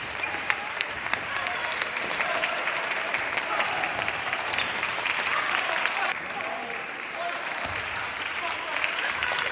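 Busy table tennis hall: scattered sharp clicks of celluloid-type ping-pong balls striking tables and paddles across several tables, over a steady hubbub of voices.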